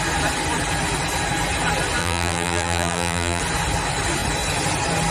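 PD1500 diamond wire saw running as its wire cuts through a block of white marble: a constant mechanical drone with a thin steady whine over it.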